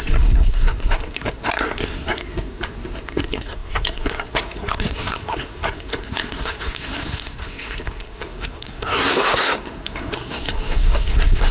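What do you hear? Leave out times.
Close-miked chewing of rice mixed with egg, with many small wet mouth clicks throughout.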